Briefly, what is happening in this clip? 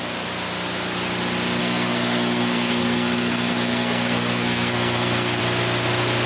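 Videotape audio hiss with a steady low electrical hum, from a stretch of tape with no programme sound.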